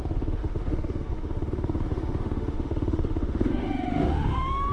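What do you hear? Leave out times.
KTM 500 EXC-F's single-cylinder four-stroke engine running at steady revs while the bike is held up in a wheelie.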